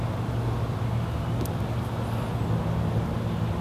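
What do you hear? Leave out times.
A motor vehicle engine running steadily.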